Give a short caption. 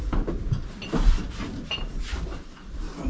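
Small knocks, clicks and a few brief ringing clinks of dishes and glassware being handled, over low thumps of footsteps and movement in a small room.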